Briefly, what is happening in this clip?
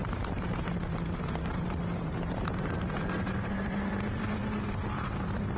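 Yamaha R1 (RN19) inline-four motorcycle engine running on the road through an Akrapovic silencer with no catalytic converter, under loud wind rush on the microphone.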